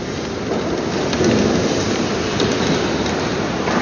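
Rustling and shuffling of robes and paper as a person stands up and moves to a lectern microphone, with a few light clicks and taps.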